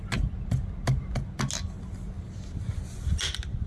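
Lee hand press with a bullet sizing die being worked to size a copper muzzleloader bullet in two passes: a run of short, sharp metallic clicks and clacks at uneven spacing, the loudest near the end.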